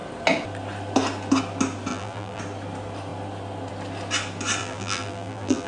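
Kitchen utensils scraping and knocking against metal saucepans as freshly boiled pasta is stirred and tossed on the hob, a few sharper clinks among the scraping, over a steady low hum.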